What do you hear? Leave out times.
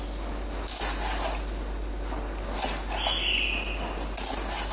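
Kitchen knife chopping green onions on a wooden chopping board.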